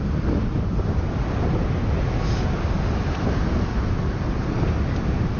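Ocean surf washing in at the shoreline, with heavy wind buffeting on the microphone.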